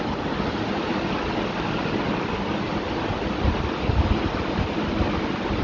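Steady rushing hiss and low rumble of air and handling noise on the recording phone's microphone, with a few louder low bumps around the middle.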